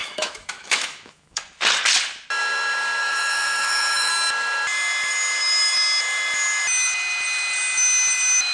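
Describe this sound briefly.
Woodworking power tools cutting wood strips: a run of short, loud cuts in quick succession.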